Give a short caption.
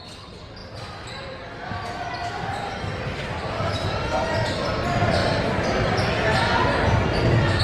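Indoor basketball game sounds in an echoing gym: a basketball bouncing on the hardwood floor and shoes squeaking, over the chatter of players and spectators.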